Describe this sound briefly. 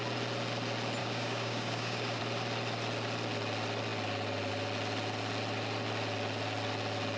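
Crawler bulldozer's engine running steadily at working speed while the blade pushes a load of clay, heard from the operator's seat.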